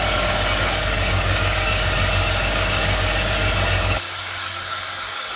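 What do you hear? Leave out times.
Small bench belt sander running with its steady motor hum, grinding a steel knife blade and its wooden handle against the abrasive belt in a continuous rasping hiss that changes character abruptly several times.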